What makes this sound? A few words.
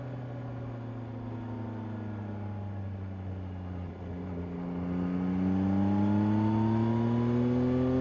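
motorcycle engine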